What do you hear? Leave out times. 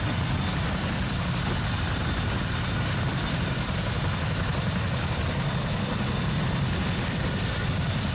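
Boeing Chinook tandem-rotor helicopter running loud at close range, a steady rotor rumble under a high turbine whine, as it lifts off and climbs away overhead.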